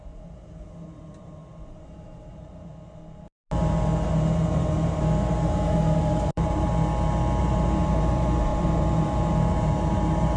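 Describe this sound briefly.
Goodman gas furnace's draft inducer motor spinning up with a rising whine that settles into a steady hum.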